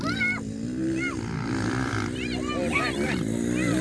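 Motocross dirt bike engines running and revving on the track, their pitch wavering, with people's voices calling out over them.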